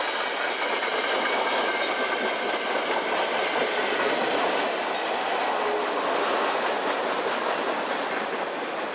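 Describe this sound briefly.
Freight cars of a mixed freight train rolling past close by: steady rumble and rattle of steel wheels on the rails.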